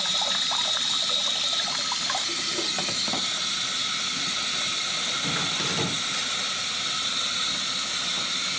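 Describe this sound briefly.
Faucet running steadily into a sink while its temperature is checked for a 105-degree hand soak.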